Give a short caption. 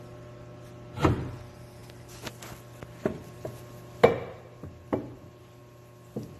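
Irregular knocks and clunks of metal parts and tools being handled in a cramped space under a car, some in quick clusters, over a steady hum.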